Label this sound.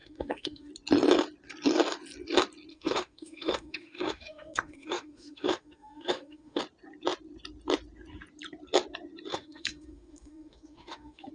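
chewing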